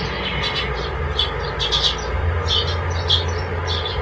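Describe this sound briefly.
N-gauge model freight train running along the layout track.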